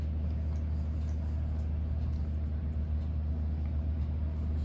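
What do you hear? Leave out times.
A steady low hum runs throughout, with faint mouth sounds of someone chewing soft cake over it.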